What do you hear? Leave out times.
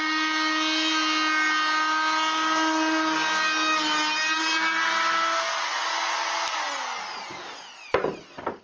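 Small hand-held trim router with a roundover bit running at full speed and rounding over the edges of a pallet-wood handhold: a steady whine with the rasp of the bit cutting wood.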